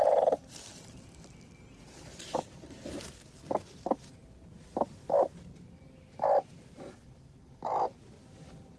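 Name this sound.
chicken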